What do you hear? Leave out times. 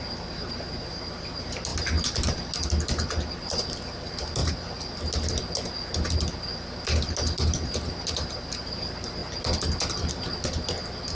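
Computer keyboard typing in short bursts of keystrokes separated by pauses.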